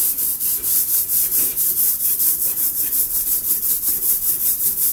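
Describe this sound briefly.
A scouring pad scrubbing the soot-blackened bottom of a metal cooking pot: fast, even back-and-forth strokes with a gritty hiss.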